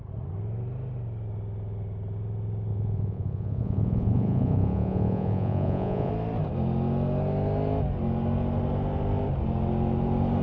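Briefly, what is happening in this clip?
Triumph Tiger 1200 three-cylinder engine and exhaust, heard from the rider's seat.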